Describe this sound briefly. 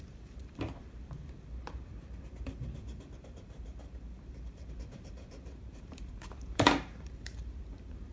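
Pilot Super Grip 0.5 mechanical pencil drawing on sketchbook paper: faint scratching strokes with a few light taps.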